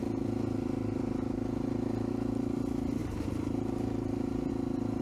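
AJP PR7's single-cylinder four-stroke engine running at a steady cruise on a dirt track, with a brief dip in the note about three seconds in before it settles back to the same pitch.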